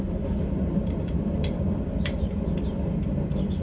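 Steady low hum of a running workshop with two light metallic clicks, about a second and a half and two and a quarter seconds in, as blacksmith's tongs handle a steel bar being set into a fuller tool.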